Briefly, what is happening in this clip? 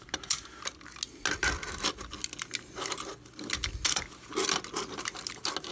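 Plastic parts of a leader-class Megatron Transformers action figure clicking and clacking as it is handled and transformed from tank to robot mode, many sharp clicks in quick, irregular succession.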